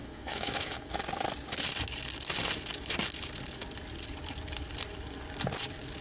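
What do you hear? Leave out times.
Scissors snipping through a paper pattern sheet, in runs of cuts, with the paper rustling as it is turned and handled.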